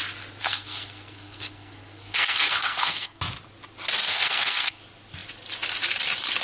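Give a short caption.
A low steady hum.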